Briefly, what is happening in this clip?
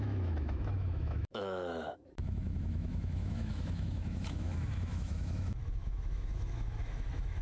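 ATV engines running hard and revving up and down under load in deep snow.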